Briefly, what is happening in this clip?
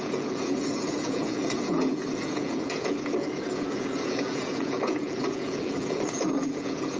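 Steady mechanical running noise, like a vehicle engine, over flooded-street ambience.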